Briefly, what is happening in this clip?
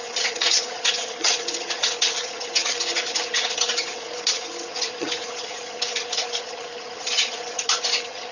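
Aluminium foil being crumpled and pressed by hand.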